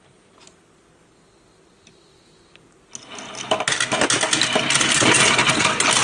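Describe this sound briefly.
Die-cast and plastic toy cars clicking and knocking as they are picked up and set down one by one.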